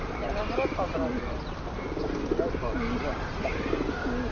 Mostiček nad Kornom, Nova Gorica, Slovenija - Pogovor ob pticah
Two older folks talking about the birds surrounding them.